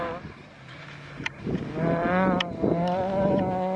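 Rally car engine at high revs on a gravel stage. The sound dips soon after the start and comes back strong about two seconds in as a car drives hard, with a few sharp cracks.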